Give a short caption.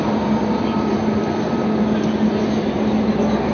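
Railway station hall ambience: the chatter of many people over a steady low hum that holds throughout.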